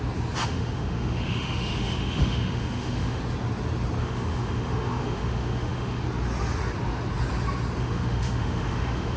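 Steady low hum of city traffic, with a single short knock about two seconds in.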